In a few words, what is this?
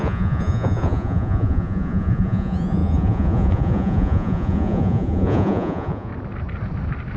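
variometer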